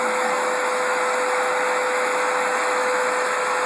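Canister vacuum cleaner running steadily: an even rush of air with a constant whine from the motor.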